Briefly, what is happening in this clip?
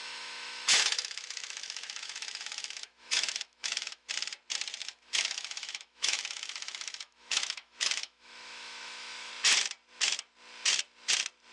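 Pneumatic impact wrench set to 230 ft-lb at 100 psi, hammering on tightly torqued, rusted axle-bracket bolts of a disc harrow.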